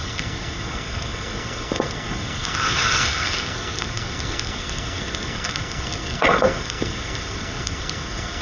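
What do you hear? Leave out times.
Diced meat sizzling faintly in a steel frying pan over a campfire.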